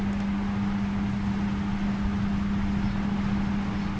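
Steady low hum with an even hiss of background noise and no speech.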